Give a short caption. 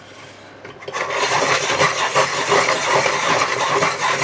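A Caran d'Ache Luminance coloured pencil being sharpened.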